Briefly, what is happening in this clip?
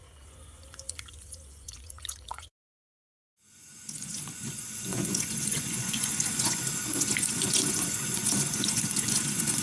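Tap water running onto a rebuildable atomizer deck and into a stainless steel sink, rinsing the soap off the coil.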